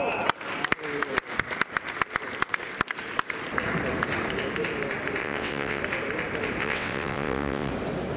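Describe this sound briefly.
Plastic table tennis ball clicking off bats and table over steady chatter in a large hall.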